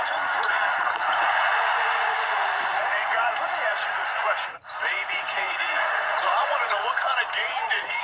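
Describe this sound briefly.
Audio from a TV broadcast of an NBA basketball game: steady arena crowd noise with commentators' voices over it, and a basketball bouncing on the court.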